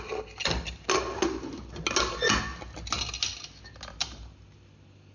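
Aluminium Prestige pressure cooker lid being fitted and twisted shut on the pot: about a dozen sharp metal clicks and clanks of lid against rim over some four seconds, then stopping.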